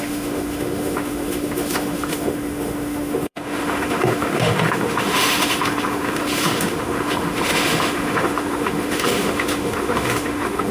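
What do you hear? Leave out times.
A stainless steel pot of shrimp-and-crab soup bubbling faintly on the stove.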